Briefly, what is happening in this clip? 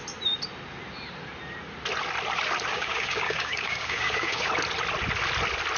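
Small birds chirping busily.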